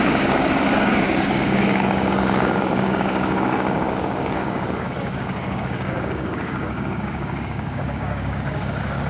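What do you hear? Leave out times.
Airbus Helicopters H125, a single-turboshaft helicopter, with rotor and engine running loud and steady as it lifts off and climbs.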